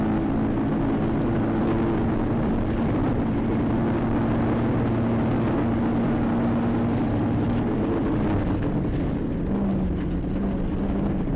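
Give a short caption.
Onboard sound of a rally car driven flat out on a gravel stage: the engine runs loud at high revs, its note climbing and dropping sharply several times as the driver shifts gears and lifts for corners, over constant road and gravel noise.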